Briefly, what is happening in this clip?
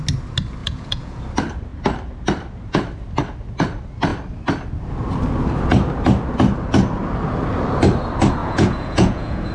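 A hammer striking a stainless-steel steering collar clamped very tight around a sailboat's rudder shaft.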